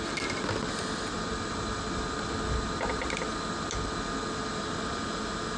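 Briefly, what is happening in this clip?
Steady faint hiss with a few thin steady whining tones, broken by scattered small clicks and taps of handling on the workbench.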